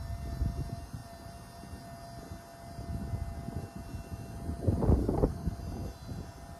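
Auto Crane 5005EH electric-hydraulic service crane slewing side to side: a steady whine from its pump drive over a low rumble, getting louder about four and a half seconds in. The whine cuts off just before the end as the rotation stops.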